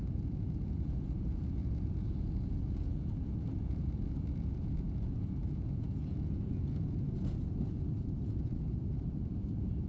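Boeing 767-200ER on its takeoff roll, heard from inside the cabin: a loud, steady low rumble of the engines at takeoff power and the wheels running on the runway.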